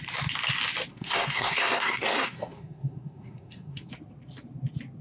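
A 2017-18 Upper Deck Series 1 hockey card pack wrapper being torn open and crinkled in two pulls, each about a second long, with a brief pause between them. A few faint soft clicks follow as the cards are thumbed through.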